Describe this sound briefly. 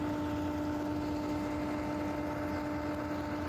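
Orion VII Next Generation hybrid-electric city bus standing at high idle.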